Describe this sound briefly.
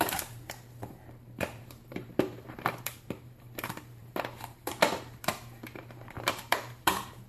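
A dog chewing on an empty plastic Coke bottle: the plastic crackles and crinkles in quick, irregular crunches as the dog bites and works at the cap. A steady low hum runs underneath.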